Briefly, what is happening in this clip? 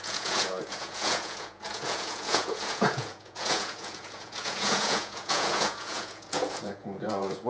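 Plastic wrapping crinkling and rustling in irregular bursts as it is torn and pulled off a metal enclosure panel.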